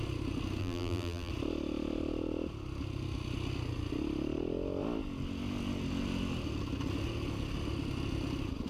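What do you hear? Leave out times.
Yamaha WR250F's 250 cc four-stroke single-cylinder engine revving up and down over and over as the bike is ridden off-road, with occasional knocks from the bike over rough ground.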